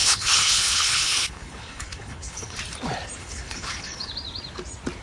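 Air hissing at a Kubota tractor's front tire valve stem from an air hose chuck, steady for under two seconds, then cutting off suddenly. The tire reads about 10 psi and is underinflated.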